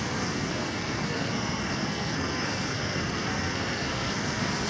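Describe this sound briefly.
Ocean surf breaking on a sandy beach: a steady, unbroken rush of waves.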